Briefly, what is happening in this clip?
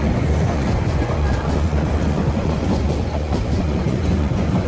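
Locomotive-hauled passenger carriages rolling past on the track, their wheels rumbling and clacking over the rail joints.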